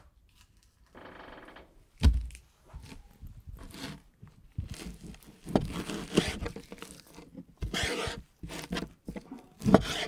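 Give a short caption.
Kitchen knife cutting raw chicken breast on a wooden cutting board.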